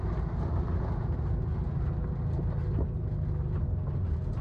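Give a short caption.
1950s VW bus's air-cooled flat-four engine running steadily as the bus drives a rough dirt trail, with a deep rumble and many small rattles and clicks throughout.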